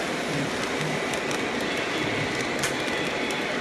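Model train running on its track: a steady rumble from the wheels and motor with scattered light clicks.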